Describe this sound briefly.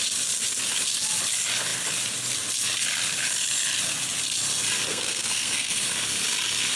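Fire-hose water spraying onto smouldering barn wreckage, a loud hiss broken by irregular crackles as the water hits the hot embers.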